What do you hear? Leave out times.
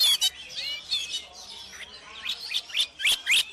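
Oriental magpie-robin (kacer) singing loudly at very close range: rapid strings of sharp whistled notes and harsh chips in bursts.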